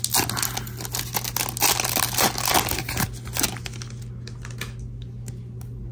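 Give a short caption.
Foil Panini Prizm football card pack wrapper crinkling and tearing as it is opened by hand.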